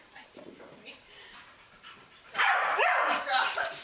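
A dog barking and yelping excitedly: quiet at first, then a loud burst of about a second, two-thirds of the way in, with a rising yelp in it.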